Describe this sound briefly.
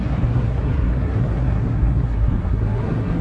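Motorcycle riding in road traffic: a steady engine and wind rumble, with engine pitch rising and falling now and then.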